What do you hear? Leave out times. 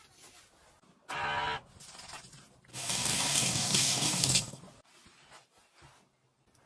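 Water from a kitchen tap running into a stainless steel sink in several stretches.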